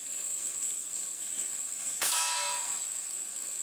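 A single shot from a Beeman RS2 spring-piston .22 air rifle about two seconds in, with the pellet hitting a frying pan target that rings briefly with a metallic clang. A steady high insect chirring runs underneath.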